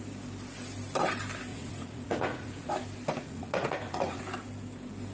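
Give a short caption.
Chicken pieces with peppers and onion sizzling in a metal frying pan while a slotted spatula stirs and turns them, scraping and knocking against the pan about a dozen times at uneven intervals. A steady low hum runs underneath.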